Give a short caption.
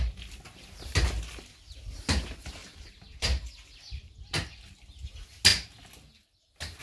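A long-handled digging tool swung into packed, stony earth again and again.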